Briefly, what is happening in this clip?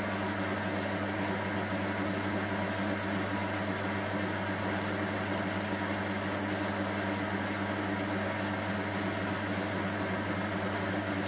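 Small metal-turning lathe running steadily at about 450 RPM, its motor and gearing giving a steady hum with several steady tones. A high-speed steel tool takes a light, fine-feed cut on an aluminium die-grinder nose held in the three-jaw chuck.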